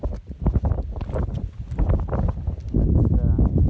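Wind buffeting the phone's microphone: a gusty low rumble that grows louder in the last second.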